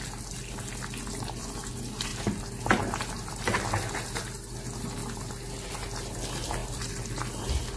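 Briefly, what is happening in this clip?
Tom yum fish soup simmering in a pot with a faint bubbling, stirred with a white spoon that clicks and knocks against the pot now and then.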